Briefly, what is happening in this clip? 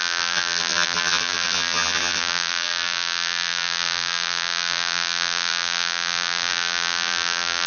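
Formula F2000 race car's engine heard from the open cockpit, running hard at steady revs held down to about 5000 rpm by an electrical glitch.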